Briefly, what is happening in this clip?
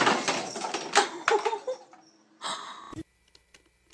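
A cat jumping down from the top of a wooden cabinet.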